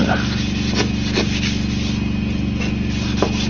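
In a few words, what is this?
belt grinder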